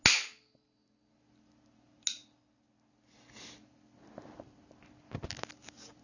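A metal matchstick-firing toy pistol goes off with a sharp crack and a short fizz, followed by a second, quieter crack about two seconds later. After that comes a scatter of clicks and rattles as the pistol is handled and laid down.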